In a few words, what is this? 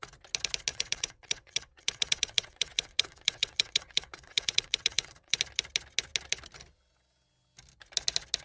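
typewriter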